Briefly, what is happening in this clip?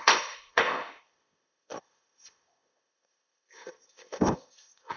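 Clunks, knocks and a short scrape of a body filler tin and hand tools being handled as filler is set out for mixing: a string of separate short sounds with quiet gaps between.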